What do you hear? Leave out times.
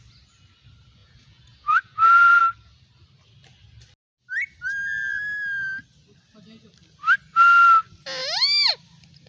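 Indian ringneck parakeets calling.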